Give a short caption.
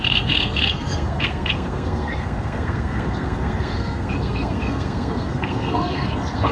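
Great reed warbler singing: two phrases of rapidly repeated notes.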